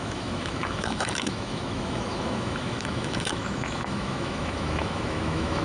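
Steady outdoor background noise with a cluster of sharp clicks and knocks about a second in and a few more around three seconds in, from a handheld camera being moved.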